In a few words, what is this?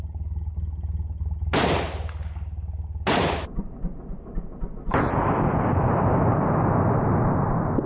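rifle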